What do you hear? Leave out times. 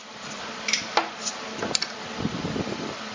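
Wooden slats clacking and knocking against each other and the frame as they are set down and tapped into line, in quick clusters of sharp clicks with short pauses between, over a steady fan-like hum.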